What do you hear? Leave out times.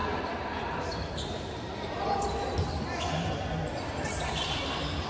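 Futsal ball being kicked and bouncing on a hard indoor court amid players' shouts and spectators' chatter, all echoing in a large sports hall.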